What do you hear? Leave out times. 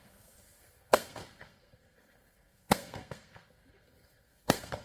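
Small consumer firework battery (a Lesli QWatt 16-shot gold cake with coloured stars) firing shot after shot.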